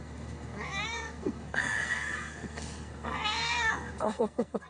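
Calico cat meowing twice while being petted, each meow rising and then falling in pitch, about a second in and again a little past three seconds.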